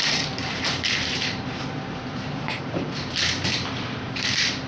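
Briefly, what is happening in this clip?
A kitten scuffling about as it plays, with several short scratchy, rustling bursts and two sharp clicks, over a faint steady hum.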